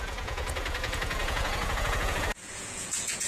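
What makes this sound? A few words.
plastic bag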